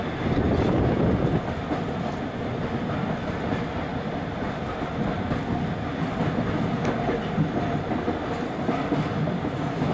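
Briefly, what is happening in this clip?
Heritage railway carriage running along the track, heard from inside the compartment: a steady rumble with occasional clicks from the wheels over the rail joints.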